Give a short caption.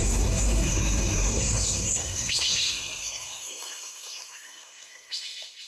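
Birds chirping: a quick run of short, falling chirps.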